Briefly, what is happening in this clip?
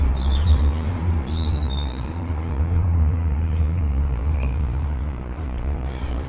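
Small birds chirping in a few short calls, in two spells, over a steady low rumble.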